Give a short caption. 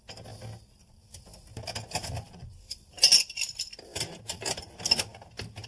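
Tools clinking and scraping on the metal fittings of a flexible gas supply line as it is connected to a gas fireplace insert.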